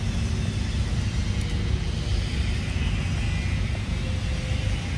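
A steady low rumble with no distinct events, most of its energy deep in the bass, and a faint high hiss above it.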